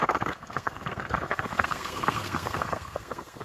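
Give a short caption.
Royal Enfield Himalayan's single-cylinder engine running at low speed over a rough dirt and rock track.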